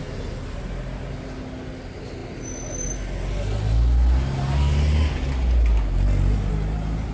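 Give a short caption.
Street traffic: motor vehicle engines running and passing.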